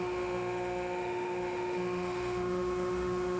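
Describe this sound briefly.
Wind rushing past the onboard camera of a Multiplex EasyStar II electric RC glider.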